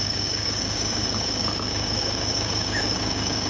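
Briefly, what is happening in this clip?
Steady, high-pitched shrilling of a tropical forest insect chorus, several high tones held unbroken, over a low steady hum.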